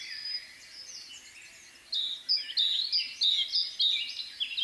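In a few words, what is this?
birds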